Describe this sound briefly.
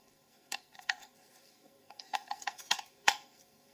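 Scattered small plastic clicks and taps, about half a dozen, from the batteries and battery compartment of a Silvercrest automatic soap dispenser being handled while its battery installation is checked.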